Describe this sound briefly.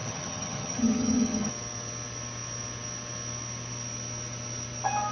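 Steady electrical hum from the powered-up controller board of a homemade CNC router, which the owner puts down to the board sitting loose on top of its metal box.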